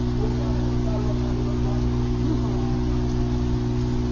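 Steady low buzzing hum that holds one level throughout.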